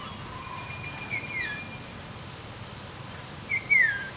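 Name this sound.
bird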